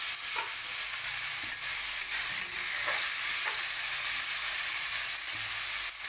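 Raw meat frying in hot oil in a metal wok, a steady sizzle, with a few light clinks and scrapes of a metal spoon stirring the pieces.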